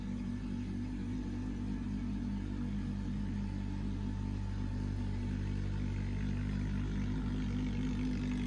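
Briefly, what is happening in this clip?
Honda CB400 Super Four VTEC Revo's inline-four engine idling steadily through a titanium slip-on muffler.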